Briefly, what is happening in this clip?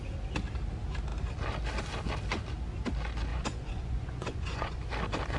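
A dog digging with its front paws in dry, sandy soil and dead leaves.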